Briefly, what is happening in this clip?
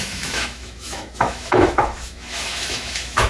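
Hands rubbing and pressing a rubber door weather strip onto the metal flange of the door opening.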